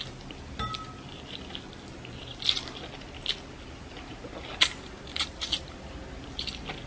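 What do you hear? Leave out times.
Close-up mouth sounds of a person eating instant noodles: wet chewing with scattered small clicks and a few sharper ticks.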